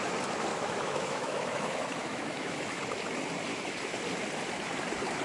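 Shallow rocky mountain stream rushing and splashing over boulders in small cascades: a steady rush of water.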